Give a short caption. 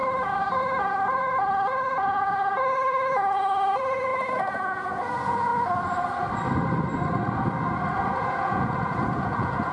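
Dutch ambulance's two-tone siren, alternating quickly between a high and a low note.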